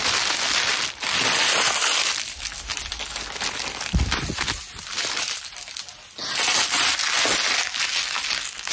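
Crinkling and rustling as a fluffy static duster is shaken and brushed right up against the microphone, coming and going in uneven patches, with a single low thump about halfway through.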